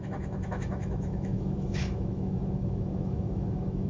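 A handheld metal scratcher tool scraping the coating off a scratch-off lottery ticket, in short scratches with one sharper stroke about halfway, over a steady low hum.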